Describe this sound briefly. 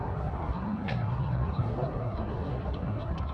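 Steady outdoor background rumble with short, high bird chirps scattered throughout.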